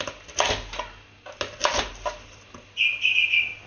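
A knife chopping through a raw corn cob and knocking on a plastic cutting board, several cuts in the first two and a half seconds. Near the end comes a short, high chirp.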